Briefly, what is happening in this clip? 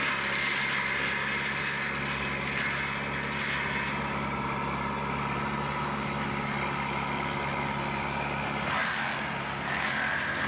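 Lamtrac LTR6125 forestry mulcher with a Denis Cimaf 180D head, its diesel engine running steadily at working speed as the tracked machine moves about.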